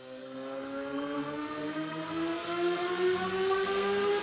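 Honda CBR1000RR inline four-cylinder engine running through a MIVV Speed Edge aftermarket exhaust silencer, its revs climbing steadily and smoothly. It gets louder as the revs rise, peaking near the end.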